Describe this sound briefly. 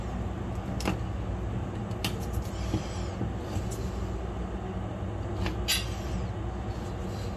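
Chef's knife tapping and scraping on a plastic cutting board as raw fish fillets are sliced: irregular light clicks, a few of them sharper, over a steady low room hum.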